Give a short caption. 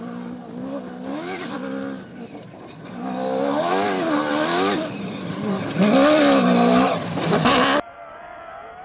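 Toyota Hilux rally-raid truck engine revving hard, its pitch rising and falling through gear changes as it accelerates along a loose gravel track.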